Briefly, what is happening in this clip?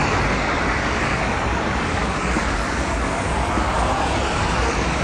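Steady road traffic noise: a continuous wash of passing cars with a low rumble.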